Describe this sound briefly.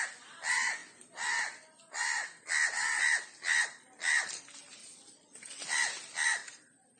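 A crow cawing over and over.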